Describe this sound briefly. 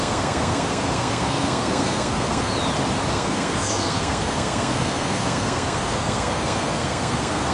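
Steady outdoor background noise with a few faint, short birds' chirps, each a quick downward slide, scattered through.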